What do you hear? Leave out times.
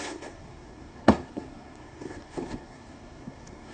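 Boards of a block mold being handled and set in place.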